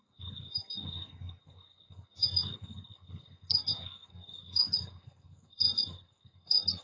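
Crickets chirping: a steady high trill with paired sharper chirps about once a second. Faint low sounds come with the chirps.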